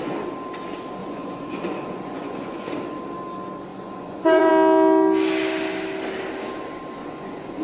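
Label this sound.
train horn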